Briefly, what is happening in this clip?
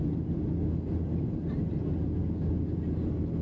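Steady cabin noise of a Boeing 737-800 in flight, heard from a passenger seat: its CFM56-7B turbofans and the airflow making an even, loud, low rumble as the airliner climbs out.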